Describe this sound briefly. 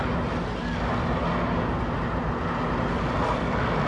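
Fire tanker truck's engine running with a steady hum, with a rushing noise that swells and fades several times over it.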